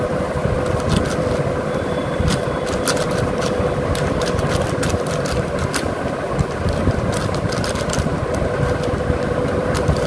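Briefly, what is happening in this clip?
Plastic 6x6 speed cube turned rapidly by hand: irregular clicks and scraping as its layers snap round, over a steady hum.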